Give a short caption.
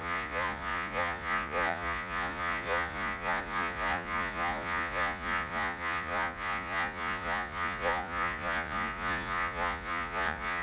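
Hacksaw cutting through 1-inch aluminum bar stock held in a vise, in steady, even back-and-forth strokes.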